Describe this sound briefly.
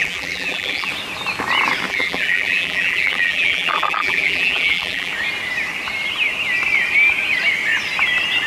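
Many small birds chirping densely and without a break, a busy chatter of short, wavering high calls.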